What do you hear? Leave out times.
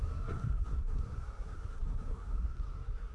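Loud, uneven low rumble of heavy road-construction machinery running, mixed with wind buffeting the microphone, over a faint steady tone.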